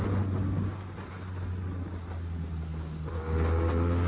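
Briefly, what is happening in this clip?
QJ Motor SRK 400 parallel-twin motorcycle's exhaust while riding.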